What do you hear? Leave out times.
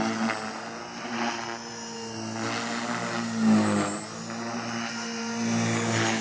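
Align T-Rex 450 Pro electric RC helicopter flying, its motor and main rotor whining and buzzing, rising and falling in pitch as it manoeuvres.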